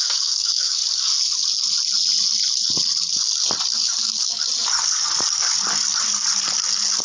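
Water from a tap gushing steadily into a plastic colander of cut potatoes as they are rinsed, with occasional sharp knocks.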